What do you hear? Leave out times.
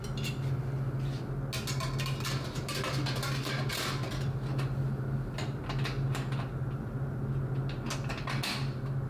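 Stainless steel tank lid and sanitary clamp clinking and knocking against the tank rim as the lid is seated and the clamp fitted.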